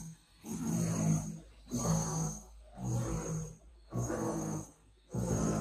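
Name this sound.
construction work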